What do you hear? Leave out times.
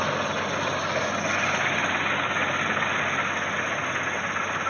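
Marksan MS-1200 crawler combine harvester running steadily while cutting and threshing wheat: a loud, even din of engine and machinery with a steady low hum.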